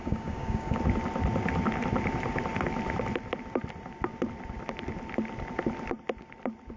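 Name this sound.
rain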